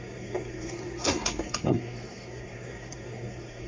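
A few short metallic clicks and knocks of transmission parts being handled, bunched together a little over a second in.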